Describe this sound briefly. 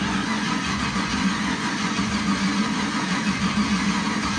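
Starter cranking over a turbocharged 4.8-litre LS V8 without it firing: a few light clicks.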